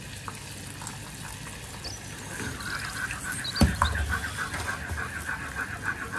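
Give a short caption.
Food sizzling quietly in hot oil in a pan while a utensil stirs it, with scattered light knocks and scrapes against the pan.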